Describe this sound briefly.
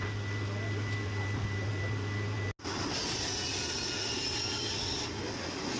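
Steady workshop machine noise.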